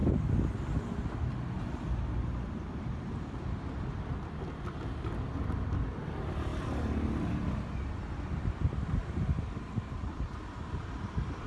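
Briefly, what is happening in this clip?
Passing vehicles rumbling steadily.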